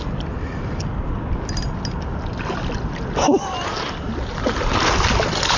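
Water splashing and sloshing as a hooked sturgeon is scooped into a landing net in shallow water, growing busier in the second half. A single short vocal exclamation cuts through about halfway through, the loudest moment.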